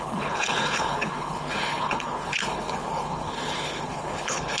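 Small clicks and scratches of fingers and a small tool working at a tiny button-cell battery pack wired to a circuit board, a few scattered clicks with one sharper click about two and a half seconds in.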